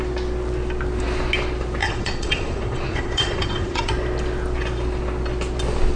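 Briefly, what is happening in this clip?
A metal spoon scraping and clinking against a glass baking dish while spreading marinara sauce over its bottom, with irregular sharp clicks scattered through.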